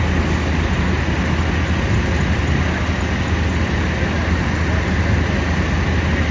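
Large farm tractor diesel engines running steadily with a deep, even hum, the nearest a Claas tractor moving in the mud.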